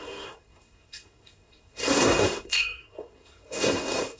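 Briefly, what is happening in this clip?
A person slurping ramen noodles in three long pulls.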